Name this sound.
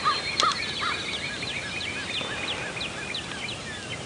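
wild turkey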